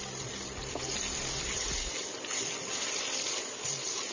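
Potatoes frying in hot mustard oil in a kadai, sizzling steadily as a wooden spatula turns them.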